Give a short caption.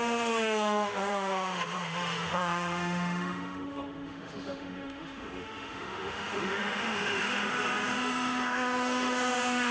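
Renault Clio 2 RS's 2.0-litre four-cylinder engine revving hard as it climbs the hill, its pitch stepping down at each upshift.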